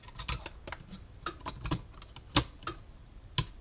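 Irregular small clicks and taps of pliers and a wire connector against the plastic case of an electric fence charger as a wire is refitted onto its terminal. Two sharper clicks about a second apart in the second half stand out.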